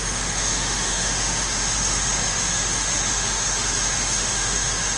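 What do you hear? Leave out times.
BMW X5 4.8is's 4.8-litre V8 idling steadily, an even low hum.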